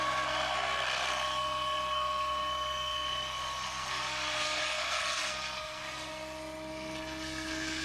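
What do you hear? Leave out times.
Protos Max V2 radio-controlled electric helicopter flying: its drive gives off a steady whine, and the rotor blades whoosh in swells as it manoeuvres.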